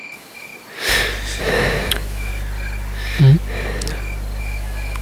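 A person takes a heavy breath about a second in, then gives a short low voiced sound, like a brief hum, a second or so later. Under it a cricket chirps about twice a second over a steady low hum.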